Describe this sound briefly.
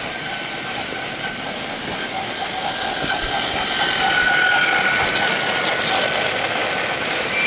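Small electric motor of a battery-powered toy train running with a steady, slightly wavering whine.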